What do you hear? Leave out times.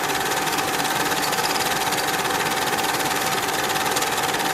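Steady mechanical whir of a film projector running, with an even hiss and a constant hum tone. There is no game sound.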